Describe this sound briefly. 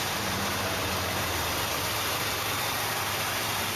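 A 1991 Chevrolet S10 pickup's engine idling steadily and smoothly, purring like a kitten, heard over the open engine bay.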